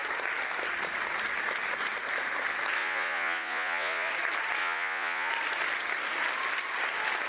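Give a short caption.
A theatre audience applauding: dense, steady clapping from many hands at the dancers' bow.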